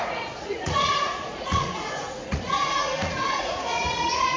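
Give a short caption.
Basketball dribbling and bouncing on a hardwood gym floor during play, with echoing voices of players and spectators.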